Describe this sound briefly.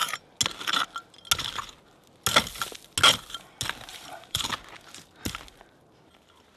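Stones clinking and knocking together as they are set in place, and a small hand tool scraping and chopping into soil in quick, irregular strokes.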